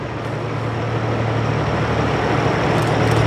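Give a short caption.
Several tractor engines running as a line of tractors drives up a lane.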